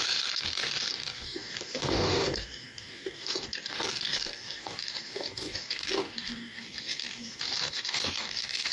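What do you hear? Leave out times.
Clear plastic bag crinkling and rustling as an amplifier circuit board is handled and unwrapped, with scattered small clicks and taps.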